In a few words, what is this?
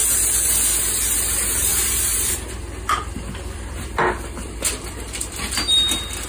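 cooking spray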